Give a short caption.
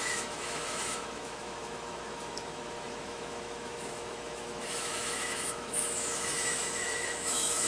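Band saw running, its blade cutting a curve through a thick spalted-wood board.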